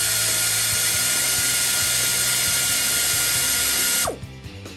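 Powered ratchet running steadily on a bolt, then released about four seconds in, its pitch falling as it winds down. A few light clicks follow.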